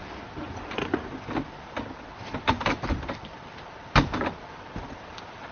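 Clunks, clicks and rattles of an aluminium ladder and a fold-out rooftop tent being opened. There are two sharp knocks, one just after the start and one about four seconds in, with smaller clicks between them.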